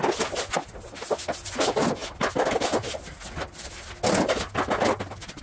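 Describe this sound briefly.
Vinyl plank flooring being laid: scattered knocks, taps and clicks of planks and hand tools on the floor.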